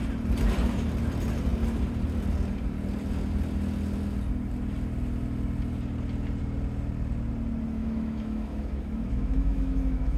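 Arriva London bus ENX17's engine running under way, a steady note over a deep rumble. The note shifts about eight and a half seconds in as the bus changes speed.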